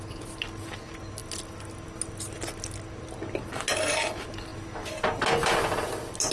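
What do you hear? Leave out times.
Metal fork clinking and scraping against a ceramic plate while eating, in scattered sharp ticks.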